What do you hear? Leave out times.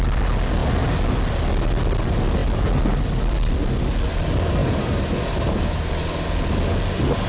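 2019 Suzuki Jimny's 1.5-litre engine running steadily as the jeep drives a rough dirt track, heard from a hood-mounted camera with heavy low rumble from the ground and the mount.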